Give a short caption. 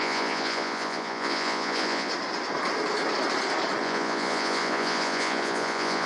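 Freight train boxcars and flatcars rolling past at close range: a steady noise of steel wheels on rail.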